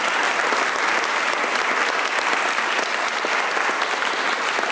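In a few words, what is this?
applause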